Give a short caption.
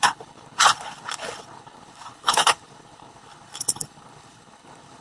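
Plastic parts of a disassembled steam iron and a screwdriver clattering on a workbench as they are handled.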